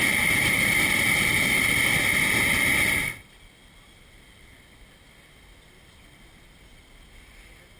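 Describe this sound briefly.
Hot-air balloon's propane burner firing in blasts.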